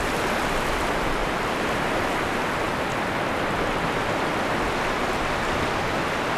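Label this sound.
ocean waves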